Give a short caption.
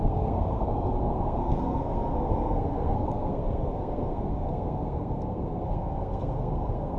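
Steady wind and rolling noise of a bicycle ride picked up by a body-mounted camera: an even, low rush.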